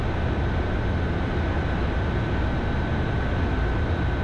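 Steady cockpit noise of an Embraer Phenom 300 twin-turbofan jet in a climb: an even rush of airflow and engine sound, strongest in the low range, with a thin steady high whine running through it.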